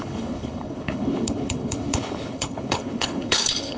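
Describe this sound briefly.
Farrier's driving hammer tapping horseshoe nails through a front shoe into the hoof wall.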